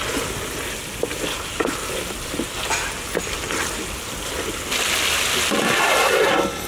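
Green chicken curry simmering and sizzling in a large aluminium pot, with a ladle stirring it and knocking against the pot's side several times. About four and a half seconds in there is a louder rush of noise for a second and a half, with a clink as the metal lid is set back on.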